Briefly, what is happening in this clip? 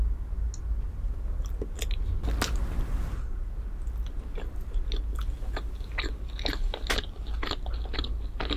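Close-miked chewing and biting of a chocolate-glazed chocolate bread.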